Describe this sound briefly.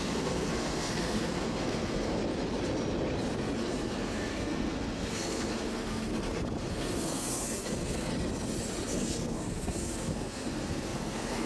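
BNSF double-stack container freight train passing steadily, its wheels running on the rails as car after car goes by.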